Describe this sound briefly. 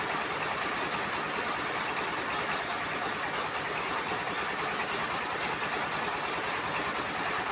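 Mobile rice mill running: a stationary diesel engine belt-driving the rice huller and polisher, a loud, steady mechanical clatter over a fast, even engine pulse, with a steady high whine.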